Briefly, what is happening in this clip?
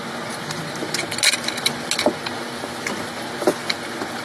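Scattered light clinks and knocks of plates, cups and utensils on a dining table during a meal, over a steady faint background hum.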